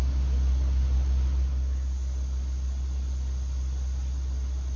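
Safari truck's engine idling with a steady low rumble while the vehicle stands waiting. The rumble eases slightly about two seconds in.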